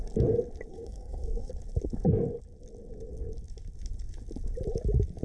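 Muffled underwater water noise, with a louder swoosh of moving water about every two seconds.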